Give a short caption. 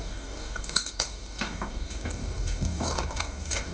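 Close-miked eating sounds: fingers squishing rice and curry, and wet chewing, with scattered sharp clicks and smacks.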